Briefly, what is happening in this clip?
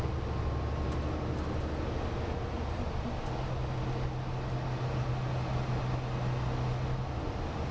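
Cabin noise inside a New Flyer Xcelsior XN60 articulated bus driving along: a steady engine drone and road noise.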